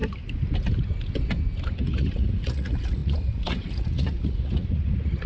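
Wind buffeting the microphone with a low rumble, while small waves slap irregularly against the kayak's hull in short sharp splashes.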